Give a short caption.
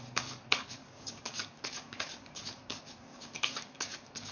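A deck of cards being shuffled by hand.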